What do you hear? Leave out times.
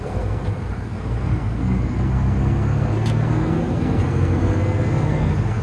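Semi truck's diesel engine heard from inside the cab, its pitch climbing and dropping again and again as the driver shifts through the gears, over steady road noise.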